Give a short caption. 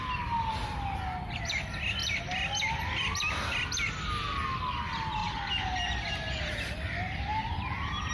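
Siren wailing.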